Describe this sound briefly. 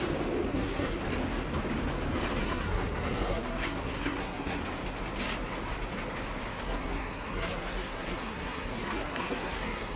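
KiwiRail freight wagons rolling past: a steady rumble of steel wheels on the rails, with repeated clicks as the wheels cross the rail joints.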